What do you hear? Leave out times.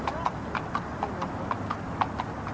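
Van engine running as it drives, with several louder surges of engine and road noise. In the loudest of these the engine pitch rises and falls.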